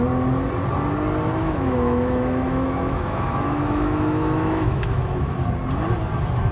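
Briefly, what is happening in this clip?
Nissan GT-R's engine heard from inside the cabin at track pace, over a heavy low rumble.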